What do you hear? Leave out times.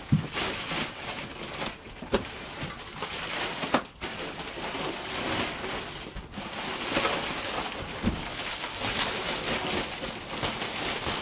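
Clear plastic stretch wrap crinkling and rustling in irregular bursts as it is pulled off a cardboard box and crumpled up, with a few sharper crackles.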